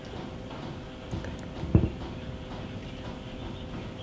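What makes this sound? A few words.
spoon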